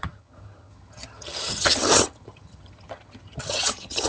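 A person slurping up thick pasta noodles close to the microphone: a long slurp that swells and cuts off about two seconds in, then a second, sharper slurp near the end.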